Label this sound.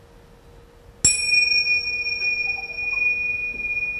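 tingsha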